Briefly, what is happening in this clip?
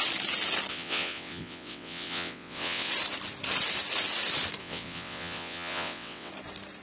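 Plastic bag wrapping crinkling and rustling in irregular stretches as a packed fan motor housing is handled and unwrapped.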